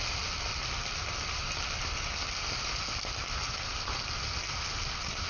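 Food frying in a hot pan: a steady sizzle with fine crackling, and a few sharper pops in the second half.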